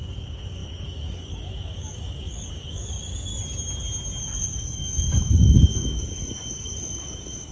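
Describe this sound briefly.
Steady, high-pitched drone of insects in tropical woodland, several shrill tones held without a break.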